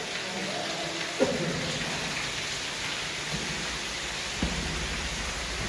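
Steady hiss of rushing water echoing in a tunnel, with a few soft low knocks from footsteps or handling.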